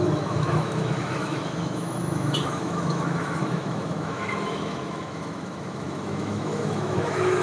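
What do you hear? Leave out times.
Sempolan skewers of tapioca-starch dough deep-frying in a pot of hot oil with a steady sizzle.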